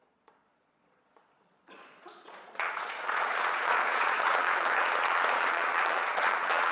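Audience applause after a choral piece: about two seconds of hush, a few first claps, then full, steady applause from about three seconds in.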